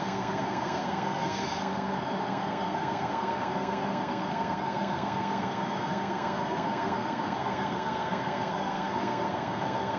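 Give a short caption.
Fire engine's diesel engine and pump running steadily at raised revs while supplying hose lines, a constant loud drone with a steady hum.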